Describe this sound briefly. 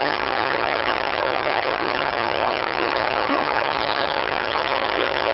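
Steady rushing, crackling noise of a sound-design effect, like a running stream or a roaring flare.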